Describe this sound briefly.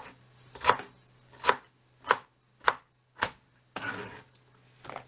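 Chef's knife slicing carrots into sticks on a cutting board: a string of sharp knocks as the blade meets the board, irregular.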